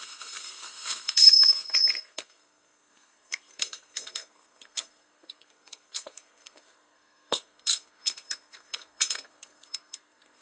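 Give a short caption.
Steel coilover parts clinking and tapping together as they are handled: springs and shock bodies knocking against each other, in scattered single clicks and short clusters.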